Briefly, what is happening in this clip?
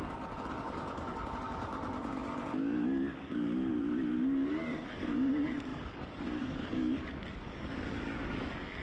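KTM EXC 300 two-stroke enduro motorcycle ridden hard along a dirt trail, the engine revving up and down repeatedly with throttle and gear changes.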